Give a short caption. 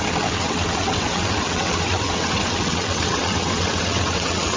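Steady rush of running water from a stream, even and unbroken, with a thin steady high hiss above it.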